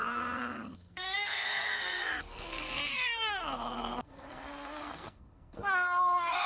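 Cats yowling at close range: long drawn-out calls that slide up and down in pitch, in several short clips cut one after another. These are the drawn-out threat calls of cats facing off over territory.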